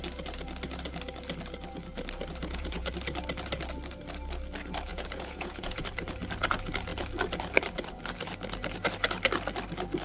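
Wire whisk beating thick waffle batter in a glass bowl, its wires clicking rapidly against the glass, louder in the second half and stopping at the end.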